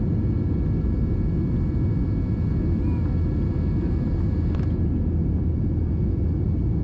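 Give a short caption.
Steady low rumble of a jet airliner's engines and rushing air heard inside the passenger cabin.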